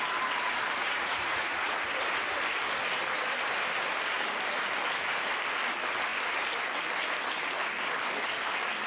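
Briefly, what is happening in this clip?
Audience applauding steadily, with a few short cheers heard over the clapping.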